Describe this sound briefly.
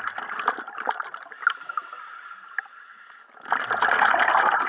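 Underwater scuba breathing through a regulator.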